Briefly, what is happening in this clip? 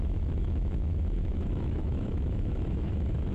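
Boeing 787-8 Dreamliner's Rolls-Royce Trent 1000 turbofan engines at takeoff thrust, heard from inside the cabin during the takeoff roll: a loud, steady rumble, heaviest in the bass.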